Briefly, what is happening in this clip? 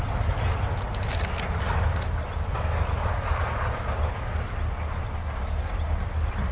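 Outdoor ambience: a steady low rumble of wind on the phone microphone.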